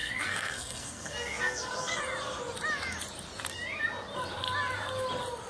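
Mixed chorus of several bird species calling and singing at once: many short whistled notes, chirps and sliding calls overlapping throughout, with some harsher calls among them.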